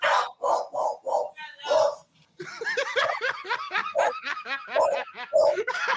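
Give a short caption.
Men laughing hard, first in short repeated bursts.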